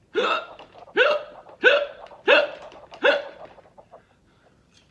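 A man's short, sharp vocal spasms, five in quick succession about two-thirds of a second apart, each jumping up in pitch: a body reaction to the burn of Carolina Reaper pepper popcorn.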